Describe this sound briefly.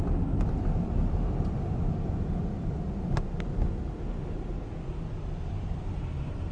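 Steady low rumble of a car driving, heard from inside the cabin: engine and road noise on a snowy street, with a few short sharp knocks scattered through it.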